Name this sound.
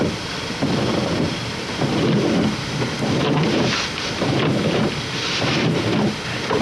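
wind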